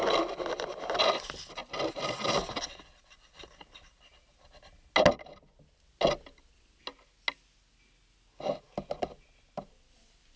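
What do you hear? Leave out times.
Siamese cat rubbing and pushing against the camera.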